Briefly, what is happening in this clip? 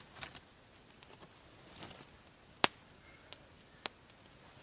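Wood campfire crackling.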